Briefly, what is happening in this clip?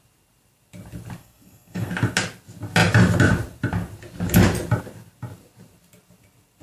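Hand-tightening the grub screw on a stepper motor's belt pulley, with irregular clicks and clatter of metal parts being handled. The noises come in two spells.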